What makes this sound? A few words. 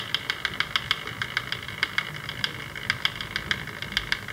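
display turntable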